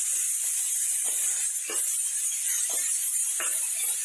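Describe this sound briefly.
Onion-tomato masala frying in a pan as a wet purée is added and stirred.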